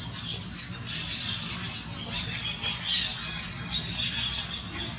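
Many short, high-pitched chirps and squeaks, animal calls in quick succession, over a low steady hum.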